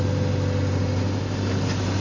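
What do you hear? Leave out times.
JCB backhoe loader's diesel engine running steadily as the backhoe digs and loads soil, heard from the operator's cab.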